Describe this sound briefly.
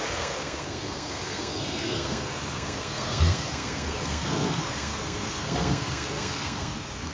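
Pressure-washer jet hissing steadily as it rinses snow foam and mud off a car's bodywork, rising and falling a little as the lance moves.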